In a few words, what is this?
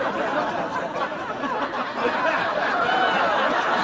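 audience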